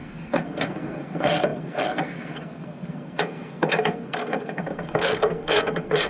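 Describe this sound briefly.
Hand ratchet wrench clicking in repeated quick bursts as it turns a battery hold-down bolt, with short pauses between the runs of clicks.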